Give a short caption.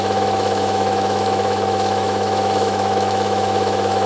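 Film projector running, a steady mechanical hum and whine with an even rattle of the film mechanism.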